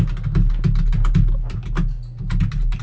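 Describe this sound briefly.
Typing on a computer keyboard.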